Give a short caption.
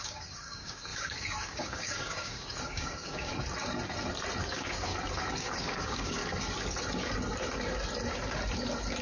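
A pH Up and water solution being poured into the top of a hung diesel particulate filter, filling it for the soot- and oil-dissolving first wash.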